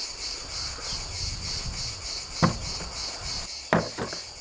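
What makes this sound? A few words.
insects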